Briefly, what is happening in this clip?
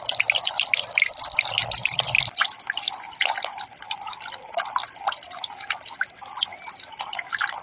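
Water trickling and dripping over a miniature concrete waterfall fountain, a steady splash full of quick drips and patters.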